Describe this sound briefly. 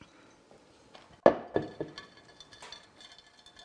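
Glassware knocked and clinked on a countertop.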